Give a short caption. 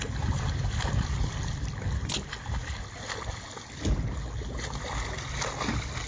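Escort boat's motor running slowly and steadily, with water splashing and a few louder low thumps.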